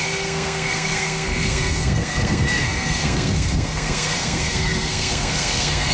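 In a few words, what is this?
airplane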